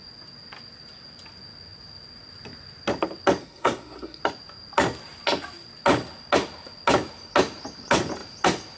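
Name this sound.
hammer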